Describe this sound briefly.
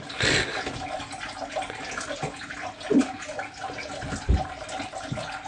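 Chopsticks scraping and tapping against a metal pot as cooked onion and egg are pushed out onto a plate.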